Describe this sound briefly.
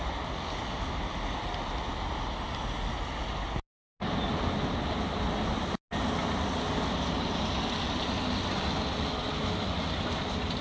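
Steady road traffic noise of cars and a lorry passing at a roundabout.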